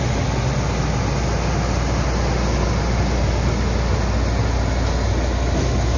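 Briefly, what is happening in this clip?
ScreenPod S45RT trailer-mounted dust cannon running: a steady machine drone from its engine and spinning fan over a strong low hum.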